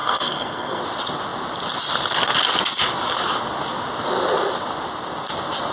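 Thin Bible paper pages being turned, giving a crisp crinkling rustle, densest from about one and a half to three and a half seconds in. There is a softer rustle near the start and two sharp clicks near the end.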